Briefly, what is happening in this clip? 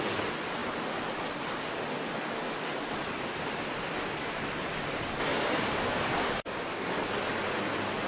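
Steady rushing noise that steps louder or quieter at several abrupt cuts.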